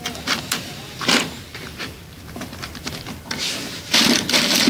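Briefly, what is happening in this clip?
Plastic bag crinkling as it is handled and pulled open.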